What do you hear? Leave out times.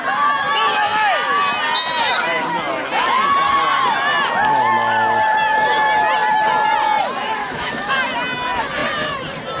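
Spectators shouting over one another at a field hockey game, several voices at once, some calls long and drawn out.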